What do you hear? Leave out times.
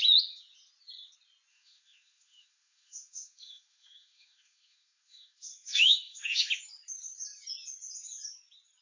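Sombre greenbul calling.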